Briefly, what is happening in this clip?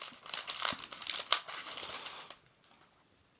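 Foil booster-pack wrapper being torn open and crinkled by hand.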